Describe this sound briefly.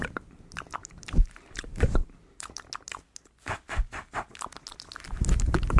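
Close-miked ASMR sounds of hands working right at a microphone with a furry windscreen: irregular crisp clicks and crackles.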